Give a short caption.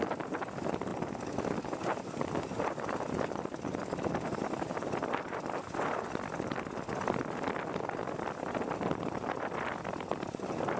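Motorboat engine running steadily under way, mixed with wind on the microphone and water rushing past the hull.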